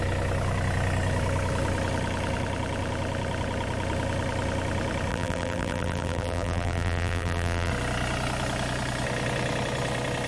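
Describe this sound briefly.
John Deere 35D mini excavator's Yanmar three-cylinder diesel engine idling steadily.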